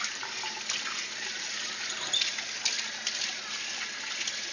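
Kitchen sink pull-out sprayer hissing steadily as it sprays water over a puppy's wet fur in the sink.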